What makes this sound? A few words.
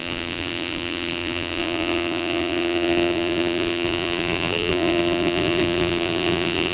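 motorcycle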